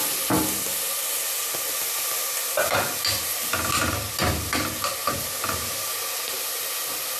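Diced onions sizzling in hot oil in a stainless steel pot, with a metal spoon clinking and scraping against the pot as they are stirred; a couple of clinks early, then a quick run of them in the middle.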